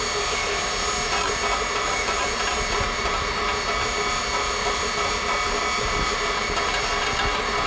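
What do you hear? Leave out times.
Rotary floor buffer running steadily, a steady drone with several held tones, as its 100-grit sanding screen scuffs a cured metallic epoxy floor to knock off burrs.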